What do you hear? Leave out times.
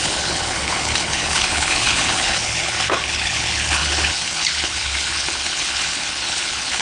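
Food sizzling as it fries in a pan while being stirred.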